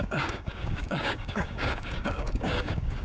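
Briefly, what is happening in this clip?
Running footfalls on grass and a runner's heavy breathing, close to a head-mounted camera, with irregular thumps and a low wind rumble on the microphone.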